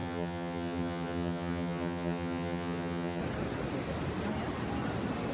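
River water rushing over rocks: a steady, even rush with no breaks.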